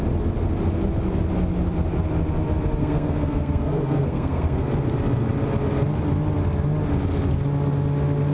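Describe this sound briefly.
Snowmobile engine running under way.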